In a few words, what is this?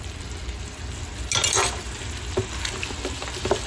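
spatula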